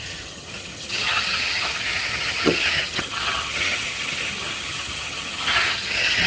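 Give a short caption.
Water spraying from a garden hose nozzle onto plastic sheeting and a gutted wild boar carcass, hissing and splattering in repeated swells, louder and softer as the stream is moved over the meat.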